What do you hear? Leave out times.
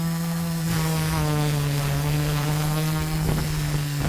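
Multirotor drone's LD Power MT4010 475 KV brushless motors and 13 × 5.5-inch carbon propellers buzzing steadily, heard from the onboard camera.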